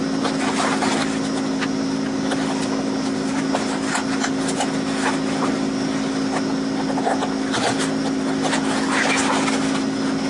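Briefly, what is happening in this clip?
Seam ripper cutting the stitches of a Velcro strip on a fabric patrol cap, with the strip being pulled off: faint scattered ticks and small rustles, over a steady low hum.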